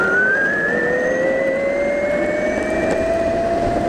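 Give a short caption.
Yuneec E-GO 2 electric skateboard accelerating.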